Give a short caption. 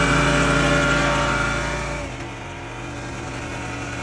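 Engine of a walk-behind rotary tiller running steadily as its tines churn dry soil.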